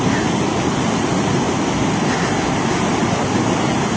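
Swollen, muddy river in flood rushing over a low bridge and churning where it spills off the edge: a steady, loud rush of water.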